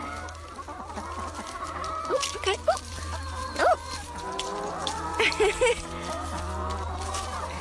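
Brown laying hens clucking as they feed. Their short calls rise and fall, and the loudest come about three and a half and five and a half seconds in.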